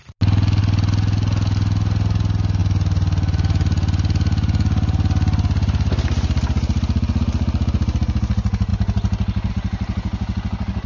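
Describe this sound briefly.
A small engine running steadily with a deep, pulsing hum.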